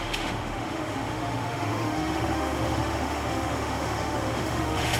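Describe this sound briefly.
Valtra Versu T213 tractor's six-cylinder diesel running hard under ploughing load.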